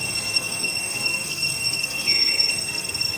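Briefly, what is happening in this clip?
Steady, high insect drone with several shrill tones held throughout.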